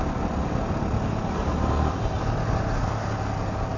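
Road traffic noise: a steady low rumble of passing vehicles and engines.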